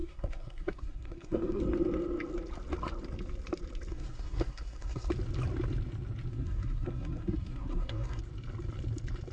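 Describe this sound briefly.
Sea water sloshing and gurgling, heard muffled through a camera submerged while swimming, with scattered small clicks.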